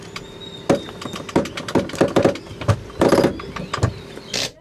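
Sailboat deck winch cranked with a winch handle, its pawls and handle giving a series of irregular clicks and knocks, some in quick clusters, as it hoists the boat's engine on a line.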